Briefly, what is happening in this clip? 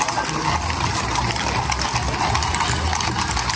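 Hooves of many horses clip-clopping as a cavalcade rides past, over a steady, dense background noise.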